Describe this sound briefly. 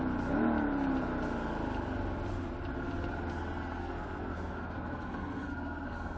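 Ducati Monster 695's air-cooled V-twin running at low revs.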